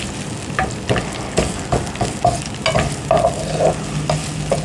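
Wooden spatula stirring chopped onion in a non-stick frying pan, its strokes knocking and scraping against the pan in irregular clacks, over the sizzle of the onion frying in oil as it softens.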